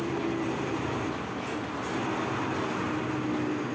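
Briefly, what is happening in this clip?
ZiU-682G trolleybus heard from inside the passenger cabin while under way.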